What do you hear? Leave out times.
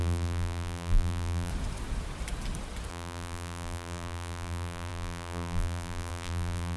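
Steady rain falling.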